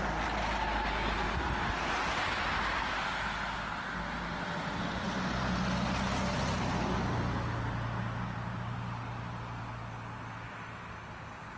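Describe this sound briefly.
Road traffic heard from a moving car: steady tyre and engine noise, with two vehicles passing.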